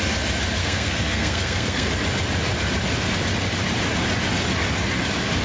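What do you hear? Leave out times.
Norfolk Southern freight train rolling slowly past at restricted speed.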